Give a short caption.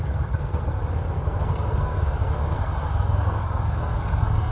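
Wright R-2600 radial engines of a B-25 Mitchell bomber running at low power as it taxis close by: a steady, deep, rumbling drone.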